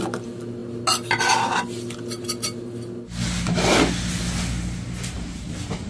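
Light rubbing and scraping clicks of a plastic food-chopper bowl being handled and moved on a wooden table, over a faint steady hum.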